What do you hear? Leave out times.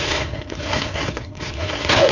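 Plastic parcel bag crinkling and rustling as it is cut open with scissors and the item inside is pulled out.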